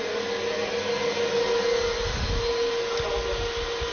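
Cooling fans of a multi-GPU cryptocurrency mining rig running: a steady whir with a constant hum-like tone. Low irregular rumbling comes in about halfway through.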